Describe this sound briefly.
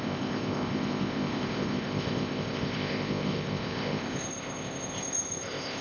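Freight train of hopper wagons rolling past behind a class 741 diesel locomotive: a steady loud rumble of wheels on rail.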